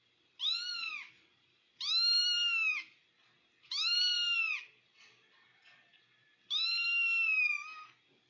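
Kitten meowing four times from a video playing on a phone. Each meow is high-pitched and rises then falls in pitch, and the last is the longest.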